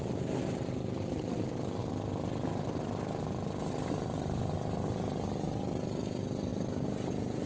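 Inboard engine of a motorized outrigger fishing boat running steadily under way, a loud, even drone.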